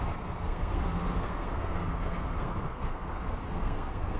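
The single-cylinder engine of a Yamaha NMAX scooter running as it rides in traffic, heard as a loud, steady rumble mixed with road and wind noise on the onboard microphone.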